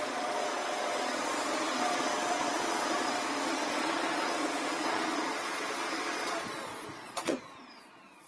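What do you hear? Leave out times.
Shark Anti Hair Wrap upright vacuum cleaner running on carpet, its motor pitch wavering slightly as it is pushed back and forth.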